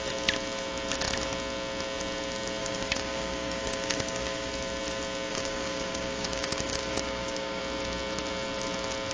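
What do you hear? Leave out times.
VLF natural-radio receiver output from a loop antenna: irregular sharp crackling clicks of sferics, radio pulses from distant lightning, over a steady powerline hum with many harmonics.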